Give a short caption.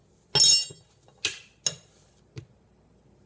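Small metal spoons clinking and tapping on a granite countertop: about eight separate sharp clinks, a few with a brief metallic ring.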